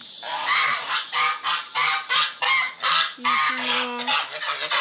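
Domestic geese honking: after a short lull, a rapid run of loud honks, several a second, with one longer, lower honk near the middle.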